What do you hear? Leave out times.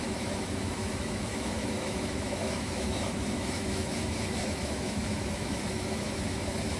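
Chopped onions and whole rice spices sizzling in hot oil in an aluminium pot, stirred and scraped with a wooden spatula.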